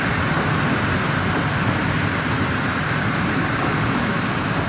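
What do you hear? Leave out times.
Passenger train pulled by an EP07 electric locomotive passing close by.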